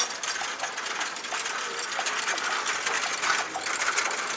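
Wooden handcarts with spoked wheels rattling and clattering steadily as they are pushed and pulled along an asphalt road.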